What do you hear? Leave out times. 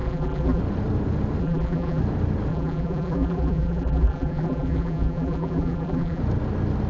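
Detroit Diesel Series 60 inline-six diesel of an MCI D4000 coach running at a steady speed, heard from the rear seats inside the bus, with no revving or shifting.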